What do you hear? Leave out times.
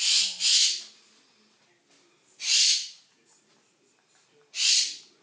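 A pet bird hollering.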